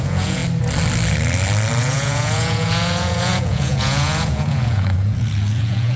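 Four-cylinder demolition derby cars' engines running and revving, their pitch rising and falling over a few seconds.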